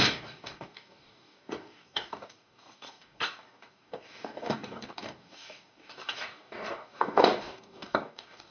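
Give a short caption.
Wooden handscrew clamps and bar clamps being handled: scattered wooden and metal knocks and clatter as they are picked up, carried and set down on a tabletop.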